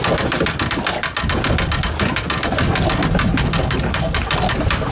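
Commercial bandit reel on the boat's gunwale winding in line with a rapid, even clicking, bringing up a hooked fish.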